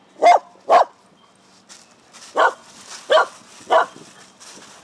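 Shetland sheepdog barking close by: three sharp barks in quick succession, then after a pause of about a second and a half three more.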